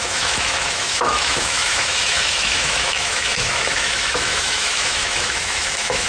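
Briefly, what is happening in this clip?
Chicken innards stir-frying in a hot pan: a steady sizzle with a handful of sharp clinks of the spatula against the pan.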